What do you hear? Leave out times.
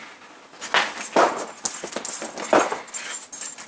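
A dog barking in short, sharp barks.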